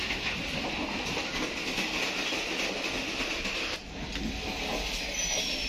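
A moving passenger train, heard from on board: a steady rumble and clatter of wheels on the rails with a hiss on top. The noise changes and the hiss softens about four seconds in.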